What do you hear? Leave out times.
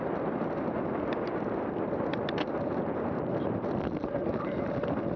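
A vehicle engine running at a steady speed under wind noise on the microphone.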